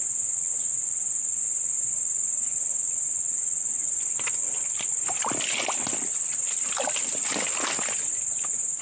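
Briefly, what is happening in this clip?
Steady high-pitched drone of insects.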